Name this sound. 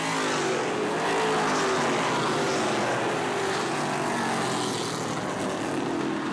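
race car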